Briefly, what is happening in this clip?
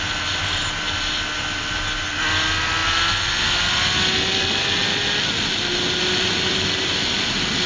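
2008 Honda CBR600RR inline-four engine holding a steady pitch at highway cruising speed under heavy wind rush.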